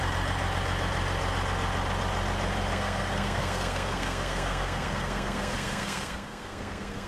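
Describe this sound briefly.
Heavy diesel machinery, a Rotochopper wood grinder and a CAT 320E excavator, running steadily with a constant low engine drone under a loud hiss.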